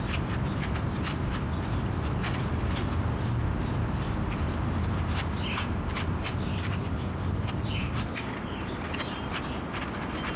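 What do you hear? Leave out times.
Plastic 3x3 puzzle cube being turned by hand: irregular faint clicks and rasps of the layers twisting.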